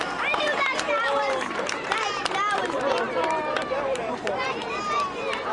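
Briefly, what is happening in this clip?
Crowd of spectators talking and calling out, many voices overlapping at once, with scattered sharp clicks.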